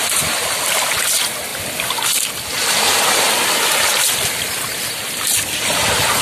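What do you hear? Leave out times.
Water sloshing and splashing as a cast net is dragged and hauled in through shallow, grassy water, with several sharper splashes scattered through.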